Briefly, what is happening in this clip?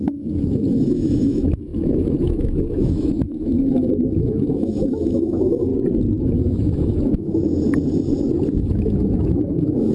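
Steady, muffled low rumble of underwater sound picked up through a camera's waterproof housing on a scuba dive.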